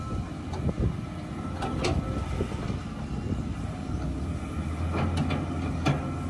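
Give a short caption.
Caterpillar 320C hydraulic excavator digging soil, its diesel engine running steadily under load.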